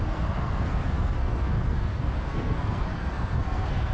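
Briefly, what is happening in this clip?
Car driving slowly through city streets: a steady low rumble of road and engine noise, with wind buffeting the camera's microphone.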